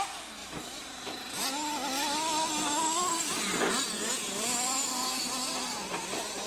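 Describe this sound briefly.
Small glow-fuel engines of nitro RC buggies revving hard and easing off as the cars race around a dirt track, their high whine rising and falling over and over.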